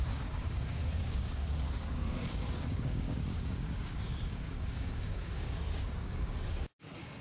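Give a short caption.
Busy road traffic around an open horse-drawn carriage: a steady mix of car and motorbike engines and tyre noise with a heavy low rumble.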